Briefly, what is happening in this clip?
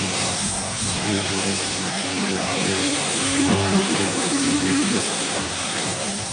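Engine-driven pressure washer running steadily, its motor humming under the hiss of the water jet as it blasts paint residue off a chemically stripped car body.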